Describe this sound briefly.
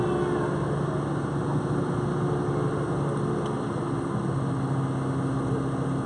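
Diesel engines of mobile cranes running steadily, an even low-pitched engine tone with no revving.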